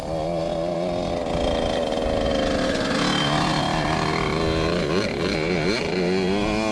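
Small children's motocross bike riding past on a dirt track, its engine revving with a wavering pitch as the throttle is worked; it passes close about four seconds in and then pulls away.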